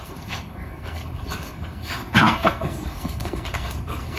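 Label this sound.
dog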